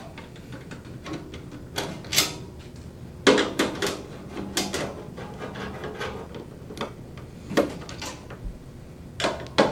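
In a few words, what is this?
nut driver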